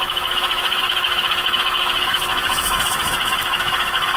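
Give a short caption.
HO scale model diesel switcher running under a sound decoder, its small onboard speaker giving a steady rattling diesel engine sound, with a few faint clicks from the wheels and track.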